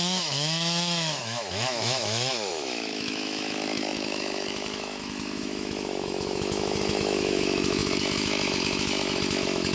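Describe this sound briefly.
Two-stroke gasoline chainsaw cutting into the trunk of a standing tree, its engine pitch rising and falling again and again as the chain bites into the wood.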